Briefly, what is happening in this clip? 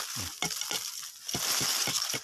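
Dry bamboo leaf litter and twigs crackling, crunching and snapping.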